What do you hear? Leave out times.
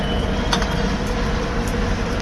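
Steady low rumble and hum of idling railway machinery under a stationary train, with faint scattered clicks and squeaks.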